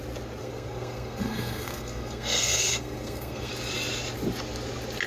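A man drawing on a smoke and then blowing it out, a short hissing exhale about two seconds in, over a steady low hum.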